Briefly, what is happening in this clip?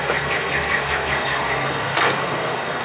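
A bird singing a quick trill of about ten short descending notes.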